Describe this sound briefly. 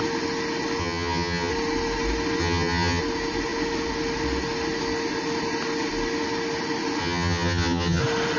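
Hot air rework gun blowing steadily, a hiss of air with a constant fan whine, as it heats a cracked phone screen to soften the adhesive beneath. A few small knocks break in.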